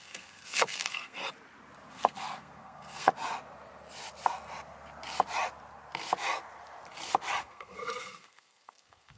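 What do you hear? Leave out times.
Kitchen knife slicing an onion on a wooden cutting board.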